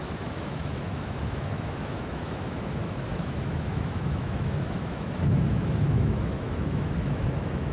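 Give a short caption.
Thunderstorm.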